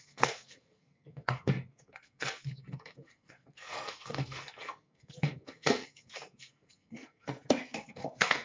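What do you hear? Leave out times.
A hockey card box and its packs being opened by hand: cardboard and pack wrappers torn and handled in a run of short, irregular rustling and ripping noises.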